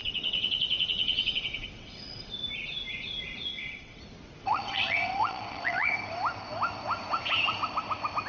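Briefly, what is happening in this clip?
Birds chirping in repeated short, quick phrases.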